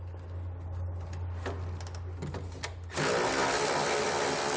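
Milwaukee cordless ratchet with a low hum at first, then running loudly about three seconds in, spinning off the 15 mm nut that holds the truck's factory rear jounce bumper.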